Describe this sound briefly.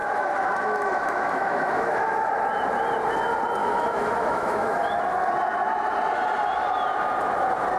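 Water polo spectators shouting and cheering without pause, many voices overlapping.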